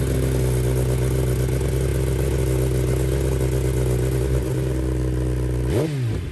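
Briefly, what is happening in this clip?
A 2022 Kawasaki Ninja ZX-10R's inline-four, freshly started, running through a Graves titanium slip-on exhaust.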